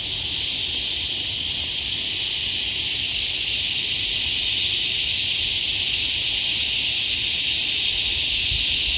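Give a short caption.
Steady, high-pitched insect chorus.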